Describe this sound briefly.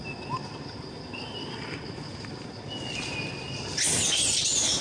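Insects trilling steadily at one high pitch.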